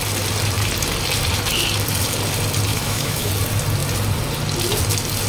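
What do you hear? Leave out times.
Bread slices frying in hot oil in a kadhai: a steady sizzle with fine crackling, over a low steady hum.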